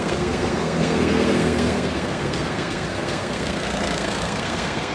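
Go-kart engines running steadily, one engine growing a little louder about a second in.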